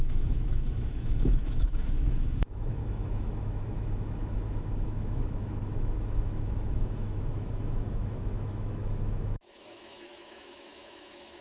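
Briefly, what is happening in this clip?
Car driving, heard from inside the cabin.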